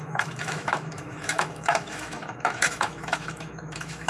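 Irregular clicks and light taps of whole climbing perch and fingers knocking against a stainless steel plate while the fish are rubbed with turmeric and salt.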